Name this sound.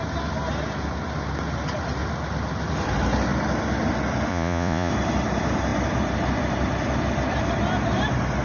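combine harvester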